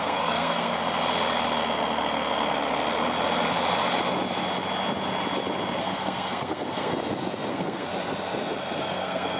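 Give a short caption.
Fendt 936 Vario tractor's six-cylinder diesel engine running steadily while pulling an eight-furrow reversible plough, with a steady high whine over the engine note.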